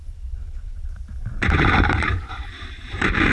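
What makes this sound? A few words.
skis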